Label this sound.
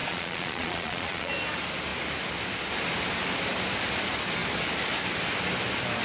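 rain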